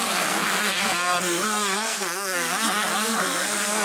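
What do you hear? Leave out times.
Several mini motocross bikes racing, their small engines overlapping and revving up and down constantly as the riders work the throttles through corners and jumps.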